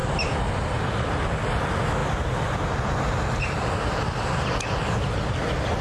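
Loud, steady rushing roar of water pouring through a spillway that is flowing hard.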